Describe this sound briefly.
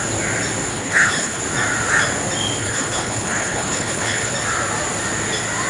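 Bird calls: about seven short, harsh, caw-like calls at irregular intervals.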